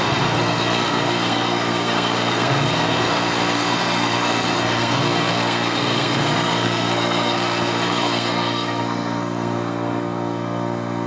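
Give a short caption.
Handheld electric drill running steadily as its bit cuts a hole through the spine of a steel knife blade.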